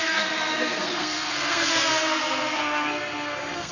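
A pack of racing snowmobiles with two-stroke engines running at high revs around the ice oval. The pitch rises and then falls as the sleds pass.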